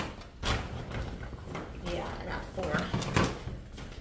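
Groceries being handled on a kitchen counter: cans and packages knocked and set down among rustling bags, several sharp knocks, with a short stretch of voice in the background.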